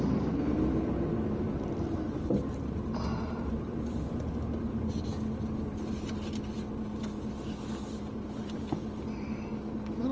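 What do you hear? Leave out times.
Inside a car's cabin: the steady hum of the car running as it creeps forward.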